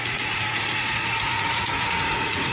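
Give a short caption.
HO scale model diesel locomotive running on its track, pulling freight cars: its small electric motor whirs with light clicking from the wheels on the rails.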